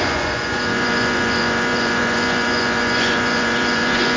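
Steady electrical hum, with a few faint, short scrapes of a hand chisel paring the teak of a knife handle about three and four seconds in.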